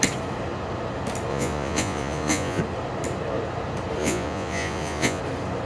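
A doorway pull-up bar clicking against the door frame under the load of slow pull-ups: short, sharp clicks at uneven intervals over a steady room hum.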